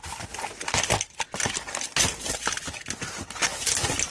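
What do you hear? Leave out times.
Packing tape on a cardboard box being slit with a box cutter and the box flaps pulled open.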